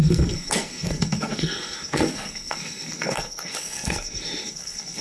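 A heavy thump, a sharp knock just after it, then scattered lighter knocks and steps while the hinged part of an old building is handled. A steady high insect drone runs underneath.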